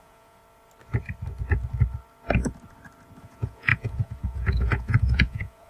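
Typing on a computer keyboard: runs of quick keystrokes start about a second in and stop about five and a half seconds in.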